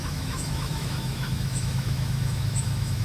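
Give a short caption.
Wild turkey gobbling faintly in the distance over a loud, steady low rumble.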